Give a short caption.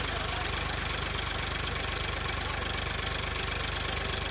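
Farmtrac Champion XP41 tractor's diesel engine running steadily with a knocking diesel clatter while it works under load tilling a field.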